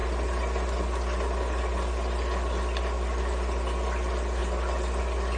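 Steady low electrical hum with a faint even hiss, unchanging throughout: the recording's background noise, with no other sound.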